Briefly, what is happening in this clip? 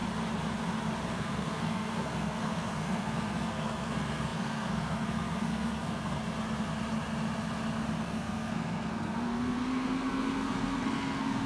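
Orchard atomizer sprayer running with a steady mechanical drone.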